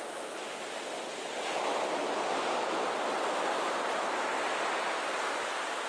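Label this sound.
ocean waves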